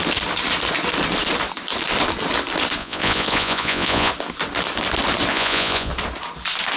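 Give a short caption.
Clean laundry being tipped out of a plastic bag onto a bed.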